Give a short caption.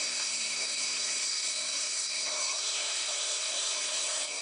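Several sharp wooden knocks and taps as the workpiece is handled and marked.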